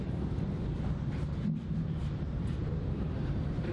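A steady low rumble with a few faint, short knocks and shuffles.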